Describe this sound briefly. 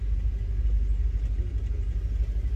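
Old pickup truck's engine heard from inside the cab as it creeps along in slow traffic.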